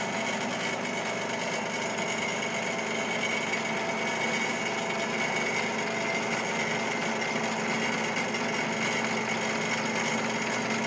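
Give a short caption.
Lathe running with its headstock cover off, spindle shafts and meshing gears turning. It makes a steady mechanical whirr with a constant high whine.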